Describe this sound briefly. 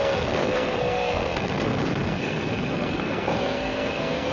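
Superbike engine heard onboard at track speed, revving up through the gears several times with its pitch climbing and dropping back at each shift, over a steady rush of wind.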